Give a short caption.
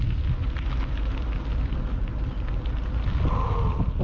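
Steady low rumble of wind buffeting the microphone, with scattered crackles, as heard while riding in the open.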